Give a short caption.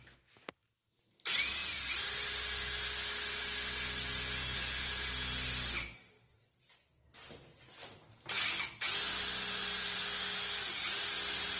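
Cordless drill boring into a door lock cylinder with a metal bit: a few short trigger pulses.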